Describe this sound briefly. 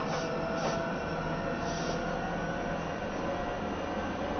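Meitetsu 9500 series electric train running, heard from inside the car: a steady rumble of wheels on rail under a motor whine that rises gently in pitch.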